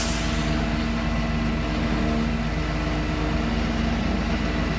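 Flatbed tow truck's engine running steadily while its winch pulls a car up the tilted bed, with a brief hiss right at the start.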